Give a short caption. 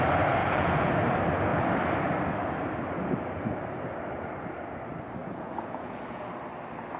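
Southwest Boeing 737 jet engines during landing rollout.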